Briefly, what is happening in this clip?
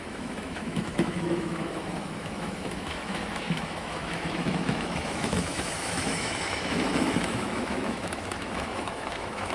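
Bachmann OO gauge USA Dock Tank model locomotive running on the layout's track hauling three coaches: a steady rolling rattle of small wheels on rail with fine clicking over the joints, growing louder and softer as the train passes close by, several times.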